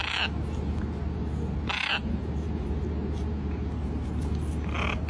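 Green-winged macaw squawking: two loud, harsh squawks, one just after the start and one about one and a half seconds in, then a fainter one about four and a half seconds in.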